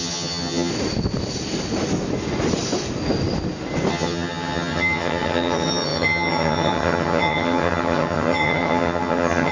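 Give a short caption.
A passenger train running on the rails.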